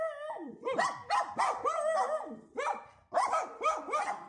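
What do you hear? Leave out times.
Small dog barking in quick strings of high-pitched barks.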